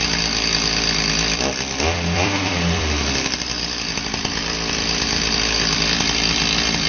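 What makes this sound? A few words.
chainsaw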